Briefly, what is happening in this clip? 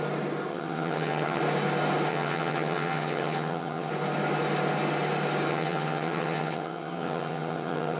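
Boxford metalworking lathe turning a metal bar.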